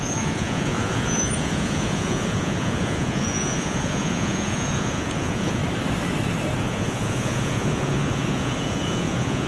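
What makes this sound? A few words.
ambulance siren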